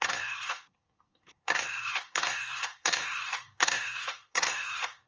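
Canon T90 SLR firing its shutter six times, each a sharp click followed by a short whir of the built-in film-advance motor: once, then after a pause five times in quick succession. The shutter is releasing again with a magnetized screwdriver held against the shutter's metal piece, the fix for the T90's EEE and blinking-cursor error.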